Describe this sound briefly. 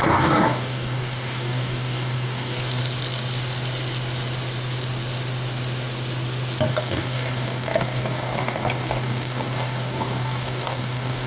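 Saturated sugar syrup being poured from a metal pot into a drinking glass. A few light clicks and knocks come from the pot being handled.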